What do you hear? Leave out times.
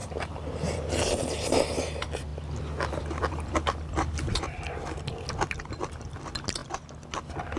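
Close-miked chewing and biting of spicy braised warty sea squirts (mideodeok) with bean sprouts: many small wet clicks and smacks as several people eat.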